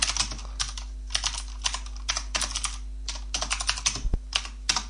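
Typing on a computer keyboard: several quick bursts of keystrokes with short pauses between them, over a faint steady low hum.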